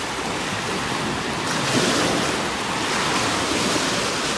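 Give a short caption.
Small waves breaking and washing up on a sandy beach.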